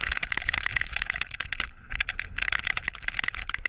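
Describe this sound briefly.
Onboard sound of a Traxxas RC car driving through snow: the motor and drivetrain whine with a rough, choppy edge that rises and falls with the throttle.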